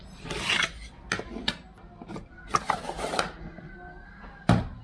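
Small steel fishing hooks and split rings handled in a wooden compartment box: scraping and clicking of metal against wood, loudest around half a second in and again from three to nearly three and a half seconds in, then a single loud knock about four and a half seconds in.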